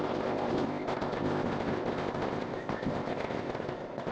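Aerial fireworks display in a dense barrage: many sharp reports and crackling every second, with no gaps.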